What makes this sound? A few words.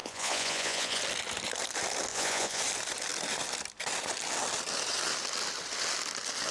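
paper and foil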